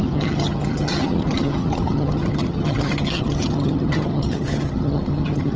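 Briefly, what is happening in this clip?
Steady low background rumble.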